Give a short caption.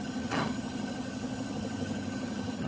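Tyre-changing machine running with a steady motor hum while a motorcycle tyre is levered off its rim.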